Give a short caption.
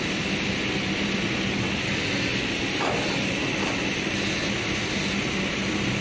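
Kobelco hydraulic excavator's diesel engine running steadily under load as its bucket scrapes sticky soil out of a tipped steel dump-truck bed, with a few sharp knocks of the bucket against the truck body.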